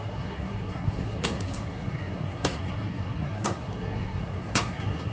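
Gloved punches slapping a hanging heavy punching bag: five sharp single hits, roughly one a second, over a steady low hum.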